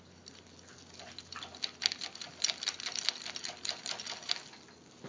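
Male eclectus parrot wrestling a rope chew toy held in a hand: a quick run of clicking and rattling as it bites and shakes the toy, building up and busiest through the middle, then dying away near the end.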